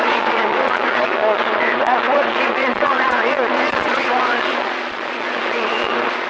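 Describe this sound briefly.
CB radio receiver on channel 28 putting out garbled, unintelligible voices through static, with several steady whistling tones underneath.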